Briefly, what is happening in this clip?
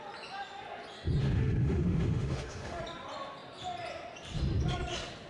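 Basketball being dribbled on a hardwood court, heard as irregular dull thuds, with scattered voices from the court and stands.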